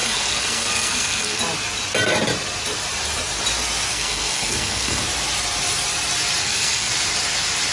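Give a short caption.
Ground meat sizzling steadily as it fries in oil in a skillet on a gas burner, stirred with a wooden spoon.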